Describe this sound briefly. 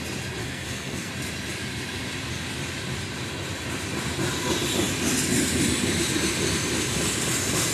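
Freight cars of a ballast train rolling past, a steady rumble with the clickety-clack of wheels over the rails.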